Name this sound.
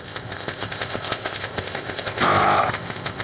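horse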